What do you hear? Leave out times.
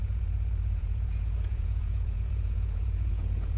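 A steady low rumble that does not change in level, with a few faint short sounds scattered through it.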